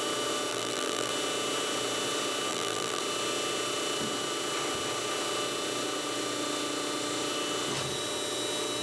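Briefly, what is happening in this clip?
SELCO HL7 horizontal baler's hydraulic power unit running, its 15 hp three-phase electric motor driving the pump: a steady machine hum with a constant whine.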